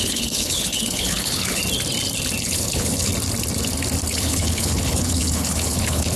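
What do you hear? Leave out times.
Water trickling from the small pipe spout of a stone garden fountain into its basin.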